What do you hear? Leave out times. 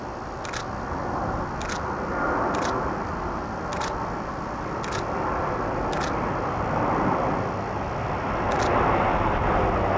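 A Southwest Airlines Boeing 737 jet airliner passes overhead.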